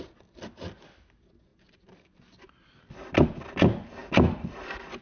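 Wooden block scraping and rubbing against the hull and wet foam as it is worked into a foam-filled cavity inside a boat hull. Soft rustling and clicks at first, then about four loud rubbing strokes near the end.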